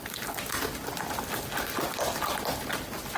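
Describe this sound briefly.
Wire whisk beating thick chickpea-flour batter in a glass bowl.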